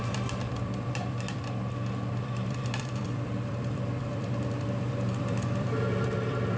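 Testing machine running with a steady hum as it presses down on a composite boat-hull panel in a breaking strength test. The bending panel gives a few sharp cracking ticks, the clearest about one and three seconds in.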